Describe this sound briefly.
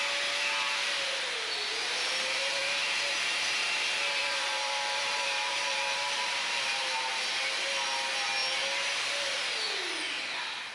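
Power sander running steadily on the body filler.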